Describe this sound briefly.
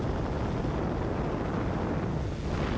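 Yuneec Typhoon G drone's motors and propellers humming steadily, heard from on board, with wind noise over the microphone.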